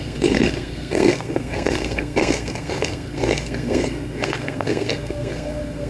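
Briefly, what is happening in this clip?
A Takis rolled tortilla chip being bitten and chewed with the mouth open to the mic.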